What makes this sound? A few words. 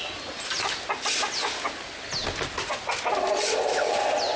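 chicken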